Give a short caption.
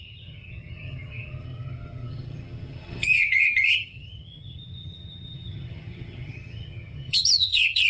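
Orange-headed thrush singing.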